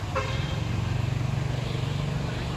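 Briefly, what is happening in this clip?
City street traffic.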